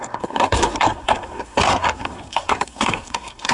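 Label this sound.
handling clatter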